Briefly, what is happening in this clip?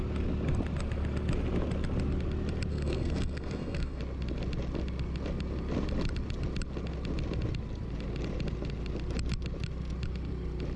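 Small scooter engine running steadily while riding over rough sand, with frequent sharp rattles and clicks from the bike as it bumps along.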